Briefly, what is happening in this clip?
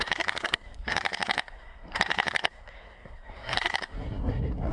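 Airsoft electric rifle (AEG) firing four short full-auto bursts, each a rapid rattle of shots. After the last burst, a low rumble of movement and wind on the microphone.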